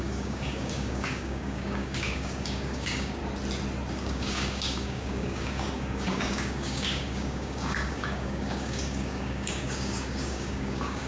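Eating by hand: fingers mixing and squishing rice with thick dal on steel plates, with irregular wet clicks and smacks of chewing. A steady low hum runs underneath.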